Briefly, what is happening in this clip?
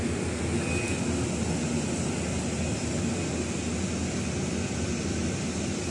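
Steady engine and road rumble inside the cabin of a moving city bus.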